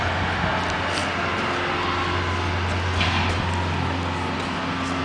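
Steady outdoor background noise: a constant low hum under an even wash of sound, with a few faint, brief sounds and no distinct event.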